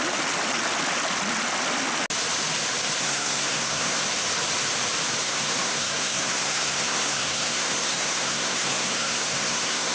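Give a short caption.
Steady rushing and splashing of a small waterfall cascading over rocks.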